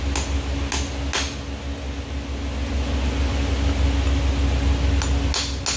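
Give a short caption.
Farrier's driving hammer striking horseshoe nails being driven through a steel shoe into a horse's hoof.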